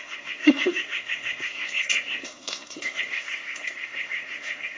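A dog's plush toy giving rapid, evenly repeated high chirps, about eight a second, as the dog chews and mouths it; the chirping breaks off twice. A brief low vocal sound comes about a second in.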